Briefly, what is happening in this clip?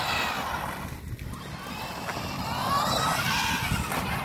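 Brushed electric motor of a 1/18-scale four-wheel-drive RC truggy whining up and down with the throttle as it drives over concrete, with the rumble of its hard tyres.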